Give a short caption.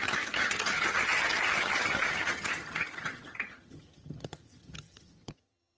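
Audience applauding.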